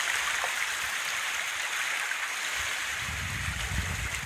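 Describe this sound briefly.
Water splashing and sloshing from a Newfoundland dog swimming and towing a finned snorkel diver.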